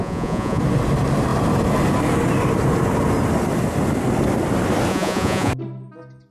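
A KAI diesel locomotive and its passenger coaches ploughing through flood water over the track: a loud, steady rush of spraying water over a low rumble, with wind on the microphone. The noise cuts off suddenly near the end.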